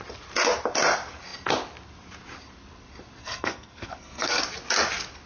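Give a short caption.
A stone Clovis point being knapped with an ivory punch.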